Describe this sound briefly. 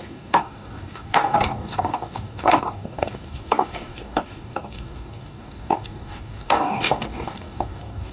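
A hand-forged axe chopping and splitting wood into pointed stakes.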